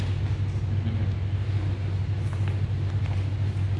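A steady low hum, with a few faint soft knocks and rustles as two wrestlers move on and push up from a wrestling mat.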